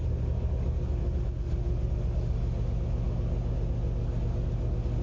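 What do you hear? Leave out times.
Vintage harbour ferry's diesel engine idling steadily while moored at the pier before departure, a deep steady hum.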